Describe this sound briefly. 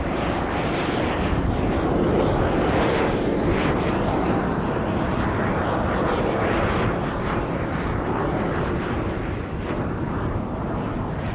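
Engine noise of a display aircraft flying past overhead.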